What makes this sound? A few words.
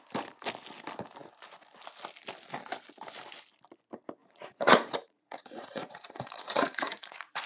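plastic wrap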